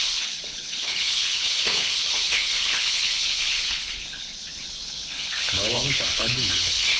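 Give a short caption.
Cencaru (torpedo scad) frying in hot oil in a pan: a loud, steady sizzle that eases off a few times and swells back. Light knife taps on a cutting board come through it as shallots are sliced.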